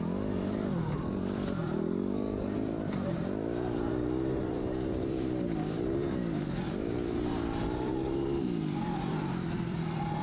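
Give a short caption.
Sur Ron electric dirt bike's motor whining, its pitch rising and falling over and over as the throttle is worked along the trail, over steady noise from riding.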